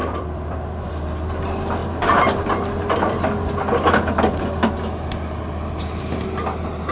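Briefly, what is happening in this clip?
Hydraulic rock breaker on a Tata Hitachi excavator hammering rock: rapid repeated blows that come in spells with short pauses, over the steady drone of the excavator's diesel engine.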